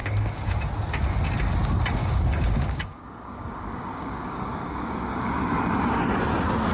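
Bicycle ridden over snowy ground: a low rumble with scattered rattling clicks. After a cut about three seconds in, a car approaches, its noise slowly growing louder.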